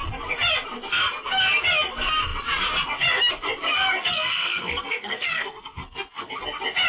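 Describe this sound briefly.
Hens squawking and cackling in alarm with a fox loose in the coop.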